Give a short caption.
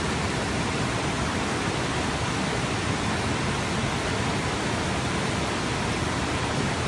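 River water spilling over a low dam and churning through the whitewater below it, a steady unbroken rush.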